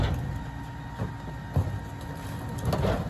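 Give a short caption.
Rear-loader garbage truck running at the curb, with repeated sharp knocks of trash cans banging against the hopper as they are emptied by hand. A steady high whine runs through most of it.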